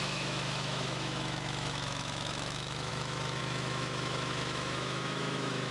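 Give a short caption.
Propane-fuelled WerkMaster Titan XT floor grinder, its 21 HP Kawasaki engine running steadily under load as the diamond tooling grinds cut-back carpet glue off concrete.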